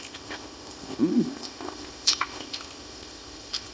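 Close-up chewing and mouth sounds of someone eating boiled pork, with a few sharp smacks and clicks. A short hummed "mm" of enjoyment comes about a second in.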